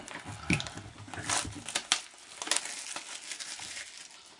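Plastic shrink-wrap on a trading-card box crinkling and crackling in short, irregular bursts as hands handle and pick at it.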